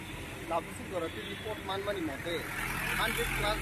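A man speaking, in words the recogniser did not catch. From about three seconds in, a low engine rumble, like a passing road vehicle, rises underneath the voice.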